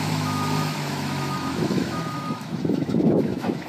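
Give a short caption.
Truck-mounted forklift's engine running.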